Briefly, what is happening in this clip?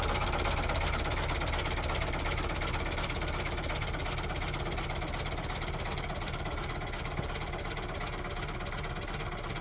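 Fiat 480 tractor's three-cylinder diesel engine idling steadily with an even clatter, growing gradually fainter.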